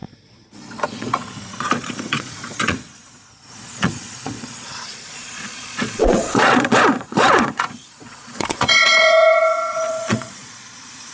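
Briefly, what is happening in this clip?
Pneumatic impact wrench working a bolt on the steering shaft at the floor: a steady air hiss.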